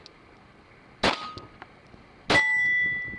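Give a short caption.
A shot timer's short start beep.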